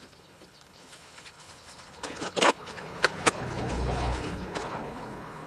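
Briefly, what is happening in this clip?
Metal bar clamps clicking and knocking in scattered bursts as they are fitted and tightened on a finger-jointed pine box.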